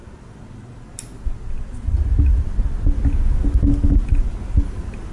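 Handling noise: a sharp click, then low rubbing and rumbling with several knocks, loudest about three and a half seconds in.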